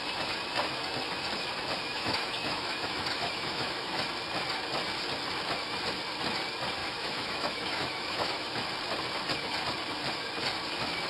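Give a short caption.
Treadmill running steadily: an even whirring rush from the motor and belt, with a faint high wavering whine and light footfalls on the belt.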